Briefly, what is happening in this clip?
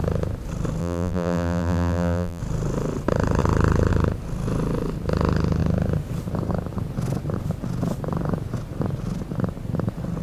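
A cat purring steadily, the low rumbling purr swelling and easing with each in-breath and out-breath.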